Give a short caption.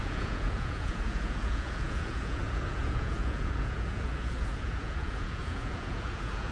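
Street traffic noise beside a city road: a steady low rumble and hiss.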